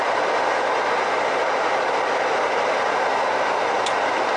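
Steady rushing noise, with one light click about four seconds in.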